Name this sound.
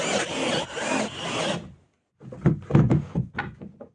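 power drill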